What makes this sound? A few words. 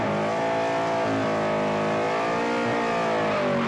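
drag car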